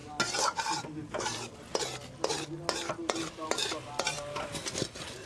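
A ladle stirring and scraping through food in a cooking pot, about two strokes a second, with the food sizzling as it cooks.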